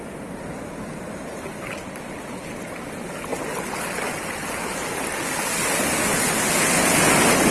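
Sea surf washing through the shallows, an even rush of water that swells as a wave comes in over the second half, loudest near the end.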